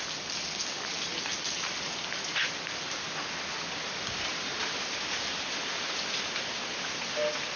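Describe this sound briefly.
Steady outdoor hiss, strongest in the upper range.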